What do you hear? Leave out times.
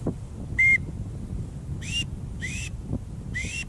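A duck whistle blown in five short, slightly rising peeps.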